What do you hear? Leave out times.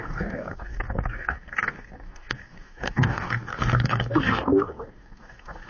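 Underwater gurgling and bubbling of water, heard through a camera submerged with a diver, with low rushing water noise.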